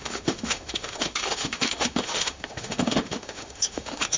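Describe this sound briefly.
Steel tyre levers clicking, knocking and scraping against a spoked motorcycle wheel's steel rim as the tyre bead is levered onto it: a long run of short, irregular metallic clicks and scrapes.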